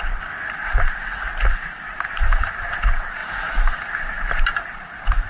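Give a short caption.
Skis sliding over snow.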